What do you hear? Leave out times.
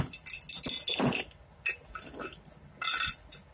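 Homemade slime being squeezed and stretched between the fingers, giving a string of irregular sticky clicks and crackles with short pauses between them.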